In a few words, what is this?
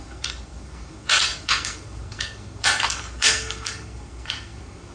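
ratchet wrench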